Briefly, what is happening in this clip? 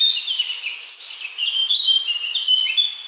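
A songbird singing rapid, varied phrases of high chirps and trills in two bouts.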